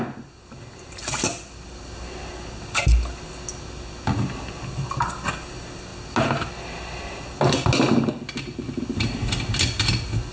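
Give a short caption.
Hand-work noises at a workbench: scattered clicks, knocks and clatter of a tool and chainsaw parts being handled.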